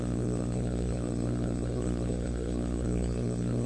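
Steady electrical mains hum with many harmonics, holding level throughout, with a faint high whine above it.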